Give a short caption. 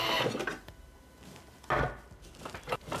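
Thermomix TM6 being opened and its steel mixing bowl handled.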